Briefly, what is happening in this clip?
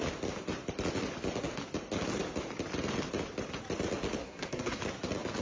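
Fireworks going off close by: a rapid, unbroken run of firecracker cracks and pops.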